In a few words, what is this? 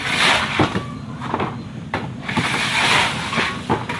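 shovel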